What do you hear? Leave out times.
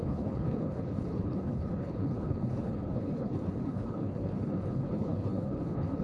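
Airbus A320 jet engines at high thrust heard from inside the cabin over the wing as the airliner climbs away just after liftoff: a loud, steady rush of engine and air noise with a constant high whine.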